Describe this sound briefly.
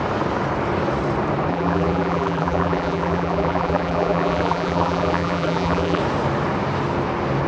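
Helicopter hovering overhead: a steady engine and rotor noise with a low hum, its tone shifting a few times.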